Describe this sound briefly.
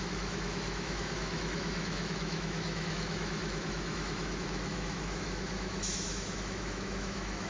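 Narrow-gauge diesel locomotive engine running steadily as it hauls the train slowly past.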